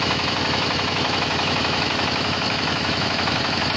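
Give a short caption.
Inda 28 hp single-cylinder diesel engine running steadily on test, its firing strokes an even, regular knock, belt-driving an ADK 22.5 kVA generator.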